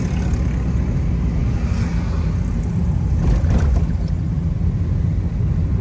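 Steady low rumble of a car's engine and tyres, heard from inside the cabin while driving, swelling briefly about three and a half seconds in.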